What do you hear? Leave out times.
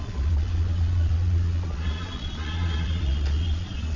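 Low rumble of city street traffic, swelling and easing as vehicles pass, with faint voices in the background.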